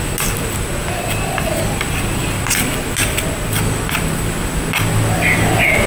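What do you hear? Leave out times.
Metal spoon scraping and clinking lightly against a small ceramic bowl and a glass mug as honey is spooned out, a handful of faint scattered clicks.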